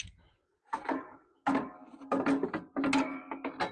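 A steel exhaust pipe being worked loose from a Briggs & Stratton overhead-valve lawn-tractor engine, clanking against the metal around it. There are about six knocks, each with a short metallic ring.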